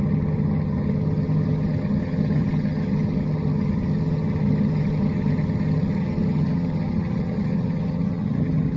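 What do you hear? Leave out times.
Ride-on lawn mower's small engine driving along.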